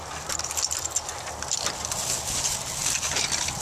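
A key ring jingling with sharp metallic clicks as a key turns in a door's deadbolt and the knob is worked, the door then opened.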